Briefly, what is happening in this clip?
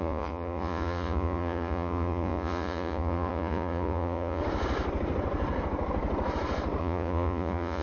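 Single-cylinder dual-sport motorcycle engine running steadily at low to moderate revs while the bike picks its way over a rough dirt track.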